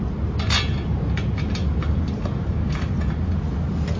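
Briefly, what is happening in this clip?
Scattered light clicks and taps of small plastic and metal fittings being handled and fitted onto the metal frame of a mirror stand, over a steady low hum.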